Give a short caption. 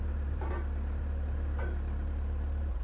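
Sanderson Teleporter 725 telehandler's diesel engine idling steadily.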